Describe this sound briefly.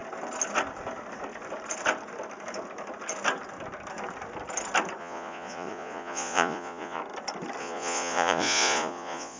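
A 12 hp Domestic Type A stationary gas engine running.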